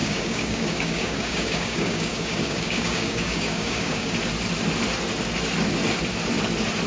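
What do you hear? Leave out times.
Steady thunderstorm rain: an even hiss of rainfall with a low, continuous rumble underneath.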